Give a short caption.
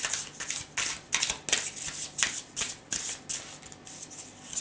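A tarot deck being shuffled and handled by hand.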